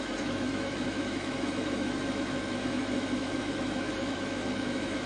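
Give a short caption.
Glow-worm 24ci combi boiler starting up in central heating mode.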